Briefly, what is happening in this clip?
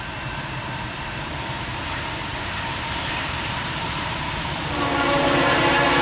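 Approaching diesel freight train: a low locomotive rumble grows steadily louder.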